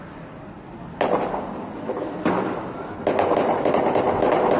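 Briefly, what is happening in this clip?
Sharp bangs from an armed attack on police housing. There are two single loud cracks, each dying away.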